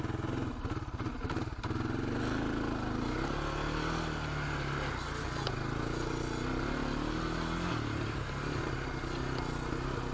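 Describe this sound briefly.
A 1998 Honda Fourtrax 300 ATV's single-cylinder four-stroke engine running under way on a test drive.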